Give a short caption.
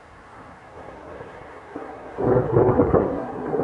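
A peal of thunder.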